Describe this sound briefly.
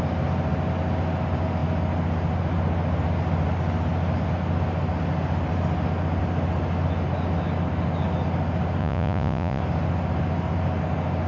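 Scania Wright Solar single-deck bus heard from inside the saloon at a steady cruise: a continuous low engine drone with road and tyre noise and a faint steady whine.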